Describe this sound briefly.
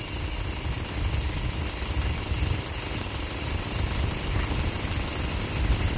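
Toyota Hilux 2.5 four-cylinder diesel idling just after starting, heard close at the accessory belt drive: a steady engine rumble with a high-pitched scraping hiss over it. The mechanic puts the noise down to the alternator and its bearing.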